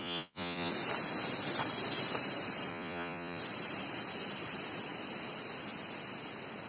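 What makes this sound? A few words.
insects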